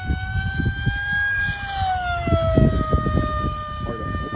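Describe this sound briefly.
An FMS Flash 850mm electric pusher-prop jet in flight: its motor and propeller whine.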